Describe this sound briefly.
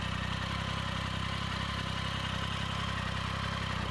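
Triumph Speed Triple 1050's inline three-cylinder engine idling steadily through an Arrow aftermarket exhaust.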